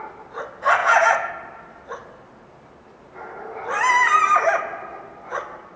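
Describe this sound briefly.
Wild coyote yelping.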